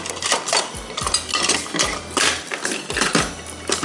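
Irregular clicks and knocks of kitchen utensils and measuring cups against a glass mixing bowl as flour is added to creamed butter and sugar, with a low hum that cuts in and out.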